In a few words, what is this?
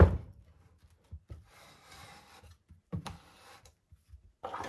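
hammer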